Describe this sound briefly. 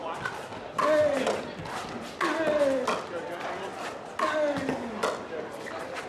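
Pickleball rally.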